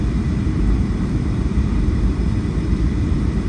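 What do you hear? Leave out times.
Steady low rumble of a Boeing 757-300 with its Rolls-Royce RB211 engines at low, even thrust, as while taxiing, with a faint steady whine above it.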